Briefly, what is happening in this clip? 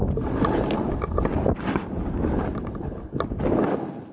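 Wind buffeting the microphone of a 360 camera, mixed with a snowboard hissing and scraping over snow as the rider descends.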